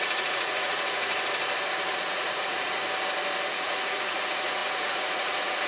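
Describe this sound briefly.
Coordinate boring machine running steadily as its spindle-mounted cutter machines the welded main-bearing cap seats of a Hyundai Sonata 2.4 cylinder block. The sound is an even machining noise with a constant whining tone.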